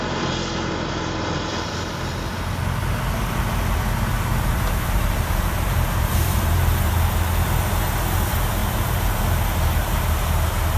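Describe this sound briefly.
Vohl VL-350 loader-mounted snow blower working, its 350 hp John Deere engine droning steadily under load with the rush of snow being thrown.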